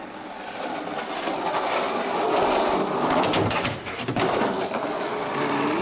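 Skateboard wheels rolling on a paved path, a steady rumble with a few brief clicks around the middle.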